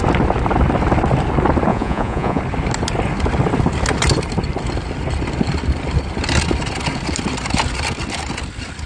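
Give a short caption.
Bicycle tyres rolling over a gravel forest track, a steady rumble of tyre noise with scattered clicks and rattles from stones and the bike's parts.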